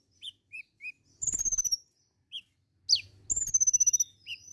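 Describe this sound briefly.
Caged male copper-throated sunbird (kolibri ninja) singing.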